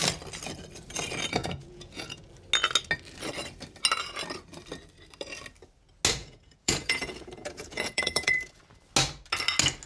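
Cold chisel scraping and prying under terracotta hearth tiles, with broken tile pieces clinking and scattering. There are two louder sharp strikes, one about five and a half seconds in and one near the end, where a small sledgehammer drives the chisel.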